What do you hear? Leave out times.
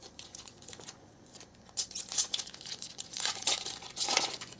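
Hands tearing open and crinkling the shiny foil wrapper of a Panini Prizm football card pack.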